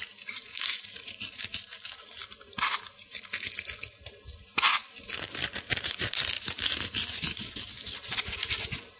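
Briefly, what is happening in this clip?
Hands laying and pressing wet, sliced tomatoes onto puff pastry on parchment paper, making a long string of small, irregular wet clicks and crackles, with a pinch of salt sprinkled over them.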